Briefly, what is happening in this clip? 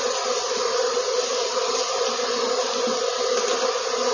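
A swarm of honey bees flying around their cluster and hive box, a steady buzzing hum of many bees.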